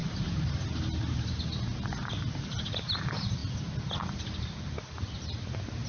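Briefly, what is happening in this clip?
Footsteps on dry dirt and debris, irregular crunching clicks over a low steady rumble, with a few short high chirps.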